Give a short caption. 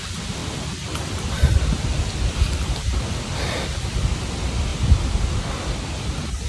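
Irregular low rumbling of movement and handling noise on a body-worn camera microphone, with faint rustling and a few light clicks.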